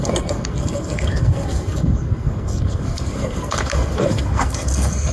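Traxxas TRX-4 RC crawler's tyres and chassis clicking and knocking on hard, dry clay chunks as it climbs, over a low rumble. A few light clicks come a little under half a second in, and a cluster of sharper knocks comes about three and a half seconds in.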